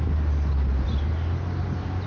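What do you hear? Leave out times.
City traffic heard from a car driving along an avenue: a steady low rumble of engine and road noise.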